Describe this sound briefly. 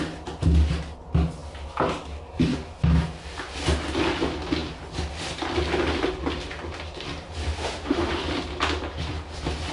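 Small garbage cans and their lids handled in a bathtub: a string of knocks and bumps as they are set down and moved.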